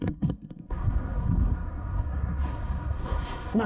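A few sharp clicks, then footsteps swishing through tall dry grass with a low rumble of wind on the microphone.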